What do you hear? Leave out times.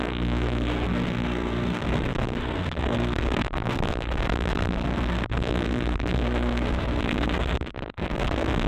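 Eachine FPV racing quadcopter's brushless motors and propellers buzzing under changing throttle, loud and distorted, with several pitches shifting together. The sound cuts out briefly a few times.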